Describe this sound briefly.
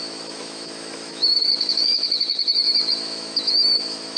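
Night insects chirping.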